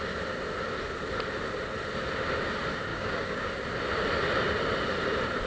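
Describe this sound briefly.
Small motorboat under way: a steady engine drone mixed with water rushing past the hull.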